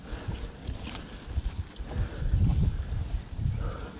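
YT Jeffsy full-suspension mountain bike ridden uphill along an overgrown dirt trail: tyres rolling over dirt, irregular low knocks and rattles from the bike, loudest a little past halfway, and leaves and stems brushing against the bike and rider.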